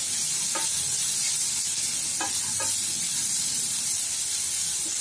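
Grated carrot, green peas and onion sizzling gently in oil in a pan on low flame while a spatula stirs them, scraping through the vegetables and knocking lightly against the pan a few times.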